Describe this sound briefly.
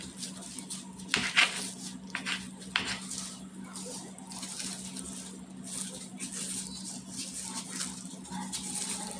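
Kitchen knife cutting and peeling apple against a wooden cutting board: small scrapes and taps.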